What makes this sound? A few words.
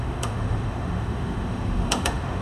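sewing machine parts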